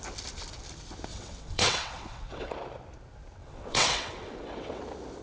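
Two shotgun shots about two seconds apart, each trailing off in a short echo, fired at turtle doves in flight.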